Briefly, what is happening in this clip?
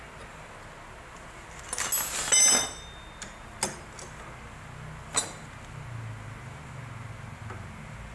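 Metal parts and hand tools clinking and clattering at a motorcycle's open engine case as a gear is handled.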